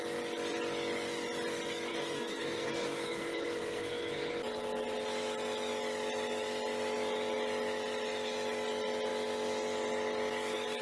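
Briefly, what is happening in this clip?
Pressure washer running with a foam lance spraying snow foam: a steady motor hum under a hiss of spray.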